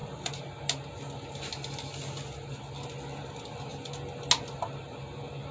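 Light handling noise over a steady low hum: a few small sharp clicks or taps, the loudest near the end, with a soft rustle between them.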